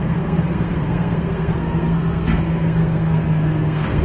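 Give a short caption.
Cabin sound of a Scania K280UB bus under way.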